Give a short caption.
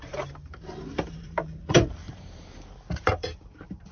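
Kitchen utensils being handled and knocked against a wooden cutting board: a string of separate sharp knocks and clicks.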